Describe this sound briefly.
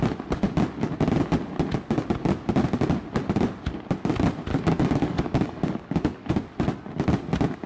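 Aerial fireworks firing a rapid barrage.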